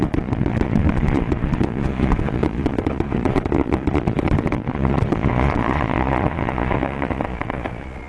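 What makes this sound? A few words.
fireworks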